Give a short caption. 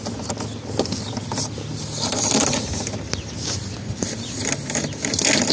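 Irregular rustling and scraping of a long black plastic irrigation hose being uncoiled and dragged over stony ground, in uneven bursts.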